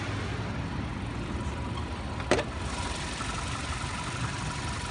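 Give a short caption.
2007 Mazda CX-7's turbocharged 2.3-litre four-cylinder idling steadily.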